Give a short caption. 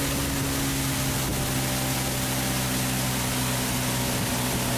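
Outboard motor running steadily at cruising speed, with a rush of wind and water as the boat moves.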